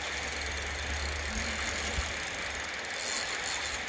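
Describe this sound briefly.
Fishing reel ratcheting as the angler plays a hooked steelhead, line reeled in and pulled against the drag, over a steady hiss and a low rumble.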